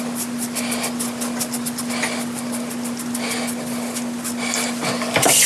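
Cartridge razor scraping stubble on the neck in quick short strokes, faint, over a steady low hum. Near the end a short loud burst of noise.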